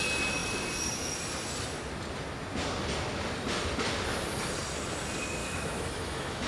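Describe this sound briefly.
Loaded tank-car freight train rolling past, steel wheels clacking over the rail joints.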